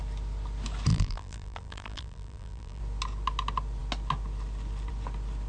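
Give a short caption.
Small clicks and taps of plastic and metal parts of a mini CD player's spindle motor and mechanism being handled.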